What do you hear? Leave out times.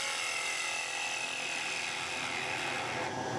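Bowl gouge cutting into a small wooden bowl spinning on a wood lathe, hollowing out the centre, a steady scraping hiss of shavings over the lathe's hum.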